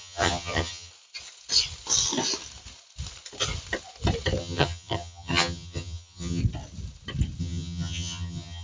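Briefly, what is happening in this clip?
Beef steak slices sizzling on a hot electric grill plate, with wooden chopsticks clicking and scraping on the plate as the pieces are moved and turned.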